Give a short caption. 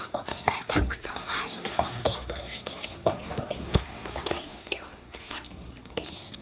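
Young girls whispering close to a phone's microphone.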